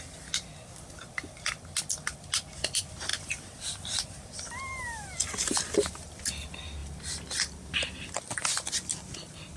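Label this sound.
cat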